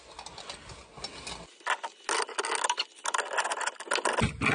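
Irregular sharp metallic clicks and rattles of a spanner and a brass compression fitting as an isolation valve is unscrewed from a copper pipe. They begin about two seconds in and come thicker near the end.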